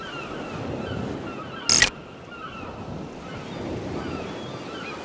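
Water washing and lapping, with birds calling over it again and again in short chirping calls. A single sharp, loud bang comes about two seconds in.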